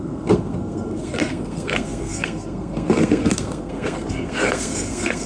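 Close-miked chewing and crunching of white clay ('white dirt') in the mouth, a scatter of soft crackles and clicks. About halfway through, a plastic squeeze bottle squirts powder into the mouth, giving a quick cluster of sharper sounds.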